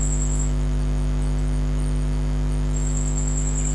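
Steady electrical hum, one low tone with a ladder of higher overtones, holding unchanged throughout, with no other event.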